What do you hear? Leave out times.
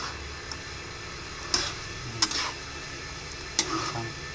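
Metal spatula clinking and scraping against a steel kadai as chunks of pork curry are stirred: about six sharp clinks, some trailing into a short scrape, over a steady low hiss.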